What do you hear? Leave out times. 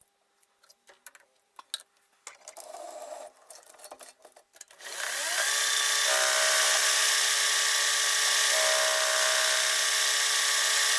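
Sharp metal taps and knocks in short bursts as a disc is seated in a lathe's four-jaw chuck with a copper-faced mallet.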